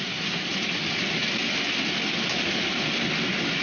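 Model train of Hornby TTA tank wagons running on the layout's track: a steady rolling hiss and rumble of small wheels on rail, with a couple of light clicks over rail joints.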